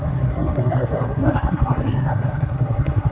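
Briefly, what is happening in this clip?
Yamaha sport motorcycle's engine idling steadily with an even, quick pulse while stopped.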